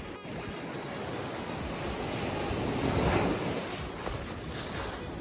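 Ocean surf washing up a sandy beach, with foamy wash over the sand; a wave surges in and swells loudest about three seconds in.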